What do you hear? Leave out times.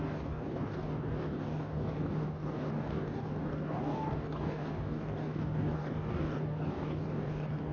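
Speedboat engine running at a steady speed, a constant low hum under the rush of wind on the microphone and water.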